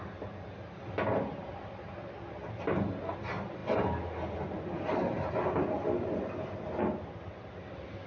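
Metal wire rack being slid into a countertop oven toaster grill: scraping along the oven's rails, with four sharp clanks spread through the push.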